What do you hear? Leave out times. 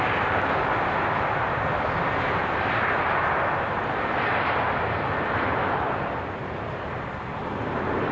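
Airbus A330-323 twin-engine jet airliner with Pratt & Whitney PW4000 engines.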